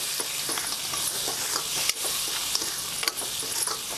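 Peas, tomato and ground masala sizzling in oil in an iron kadhai while a steel spatula stirs them, with a steady frying hiss and sharp clicks and scrapes of the spatula against the pan a few times.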